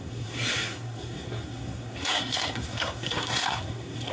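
Trading cards handled on a playmat: a short soft swish about half a second in, then from about two seconds a quick run of sharp taps and clicks as cards are set down, the first the loudest.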